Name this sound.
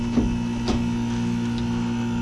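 heat pump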